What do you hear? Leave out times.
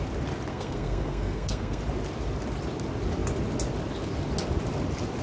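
Rain falling steadily.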